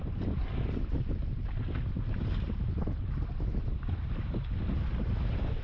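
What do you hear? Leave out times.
Steady wind buffeting the microphone, with waves slapping and splashing irregularly against the hull of a small wooden fishing boat at sea.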